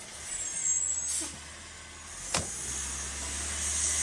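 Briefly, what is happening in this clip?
Garbage truck's cart tipper lifting and dumping wheeled trash carts, with repeated clangs and bangs of plastic carts against the metal hopper over the running truck engine.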